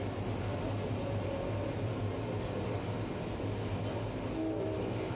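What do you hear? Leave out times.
Live electroacoustic improvisation of field recordings and processed radio over loudspeakers.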